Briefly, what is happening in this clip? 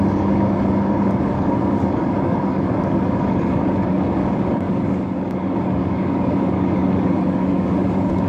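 Steady drone of a road vehicle's engine and tyre noise, heard from inside the moving vehicle at a constant speed.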